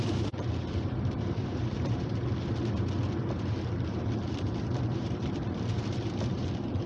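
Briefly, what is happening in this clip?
Inside a moving car on a wet motorway in heavy rain: steady tyre and road noise with the engine running, and rain on the windscreen.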